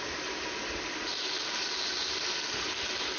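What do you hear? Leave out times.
Kofta curry cooking in a pot on the stove: the masala gravy bubbling and sizzling in its oil as a steady hiss.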